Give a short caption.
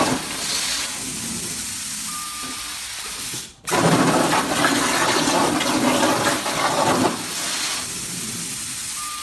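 CNC plasma torch cutting 16 gauge hot-rolled steel with a 45 amp tip: a steady, loud hiss of the arc and air.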